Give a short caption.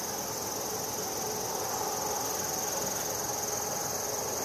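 Steady chorus of insects trilling, a continuous high-pitched sound.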